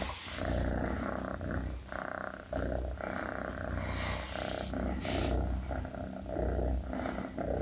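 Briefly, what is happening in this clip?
Domestic cat purring in a steady low rumble while being stroked, with a few brief soft rustles.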